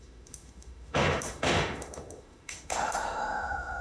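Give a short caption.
Light plastic clicks and taps of Lego Technic pieces being handled as rubber bands are threaded through their holes.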